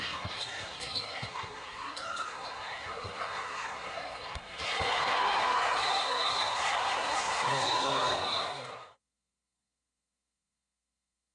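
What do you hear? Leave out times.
Basketball game sound on a hardwood court with no commentary: sneakers squeaking, the ball being dribbled, and crowd murmur in the arena.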